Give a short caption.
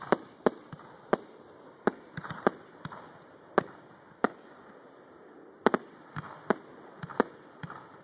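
Aerial fireworks going off in rapid succession.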